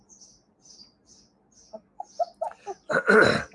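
A short, harsh cough-like sound near the end, about half a second long and the loudest thing heard. Before it come faint soft high puffs, about three a second, and then a few brief faint squeaks.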